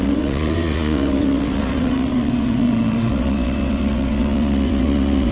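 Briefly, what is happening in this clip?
Kawasaki Ninja 250's parallel-twin engine at speed on a race track, its pitch climbing and falling as the rider works the throttle and gears.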